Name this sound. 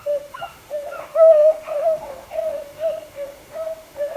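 beagle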